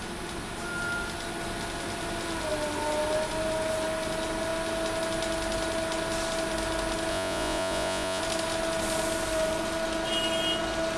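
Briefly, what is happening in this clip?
Scania K230UB city bus with a DC9 five-cylinder diesel and ZF Ecomat automatic, heard from inside the cabin.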